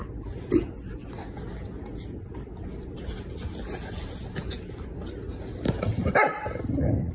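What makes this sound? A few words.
dog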